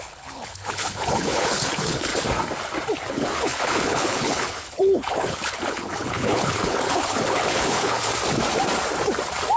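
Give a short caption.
Shallow muddy pond water splashing and churning as a person thrashes through it on hands and knees, groping for fish by hand.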